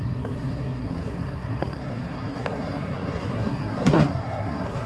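A door shutting with a single thump about four seconds in, over a low steady background hum and a few faint clicks.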